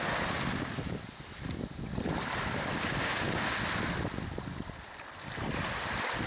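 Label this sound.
surf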